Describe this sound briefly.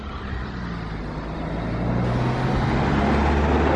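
A motor vehicle passes on the road.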